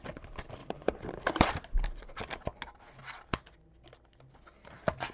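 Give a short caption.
A box of Gold Label baseball card packs being torn open and its foil packs pulled out and handled: scattered tearing of cardboard and crinkling of wrappers.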